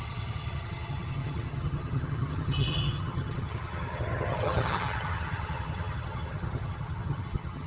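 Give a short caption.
Road traffic passing close by.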